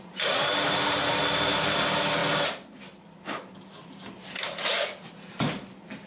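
A small handheld power tool runs steadily for about two seconds and then stops. It is grinding burnt carbon off the circuit board at the spot where an IGBT transistor failed. A few light scrapes and clicks follow.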